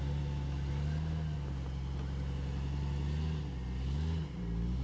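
Off-road vehicle's engine running steadily under load during a recovery pull, its pitch dipping and then rising again about four seconds in.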